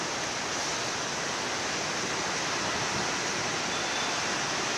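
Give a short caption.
Steady hum of busy city street traffic, with cars, motorbikes and a BRT city bus moving past.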